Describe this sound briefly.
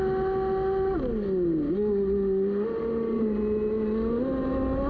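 Electric motor of a 6S LiPo-powered Inception RC speed boat running, with water rushing and splashing against the hull, heard from a camera on its deck. The motor's whine follows the throttle.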